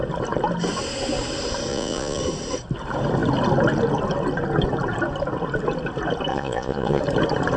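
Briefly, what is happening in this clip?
Scuba diver breathing through a regulator underwater.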